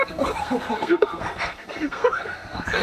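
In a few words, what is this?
punch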